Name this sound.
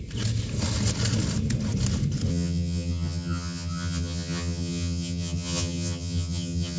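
leaves rustling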